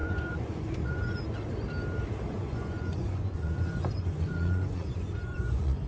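Komatsu D475A crawler bulldozer's diesel engine running with a steady low rumble, while its backup alarm beeps a single high tone a little faster than once a second. The alarm is the sign that the dozer is travelling in reverse.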